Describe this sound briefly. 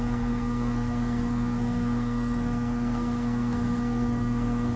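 Steady electrical hum with several fixed tones.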